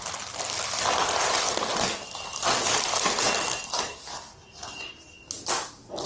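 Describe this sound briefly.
Irregular rustling and crinkling of a nylon carry bag and the clear plastic wrap around a tripod as it is pulled out and handled.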